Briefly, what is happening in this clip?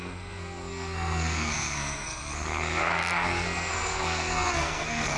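Align T-rex 550 electric RC helicopter in flight: its motor and main rotor drone and whine, the pitch repeatedly rising and falling as it manoeuvres, with a few sharp clicks along the way.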